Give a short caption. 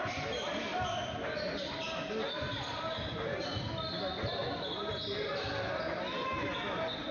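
Basketball game in a gym: indistinct voices of players and spectators calling out over one another, with a basketball bouncing on the hardwood floor, all echoing in the large hall.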